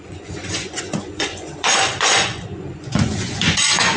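Kitchenware being handled, clattering and clinking in several short bursts, with the loudest knocks about two seconds in and again near the end.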